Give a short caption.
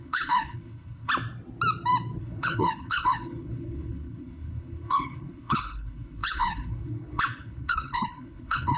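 A rubber squeaky dog toy squeezed over and over as a played-back recording.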